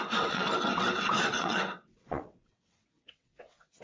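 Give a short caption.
Fast back-and-forth scrubbing by hand over a rusty steel surface strewn with rust grit.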